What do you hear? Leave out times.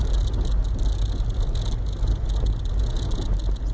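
Car interior sound while driving slowly on a snow-covered street: a steady low rumble of engine and tyres.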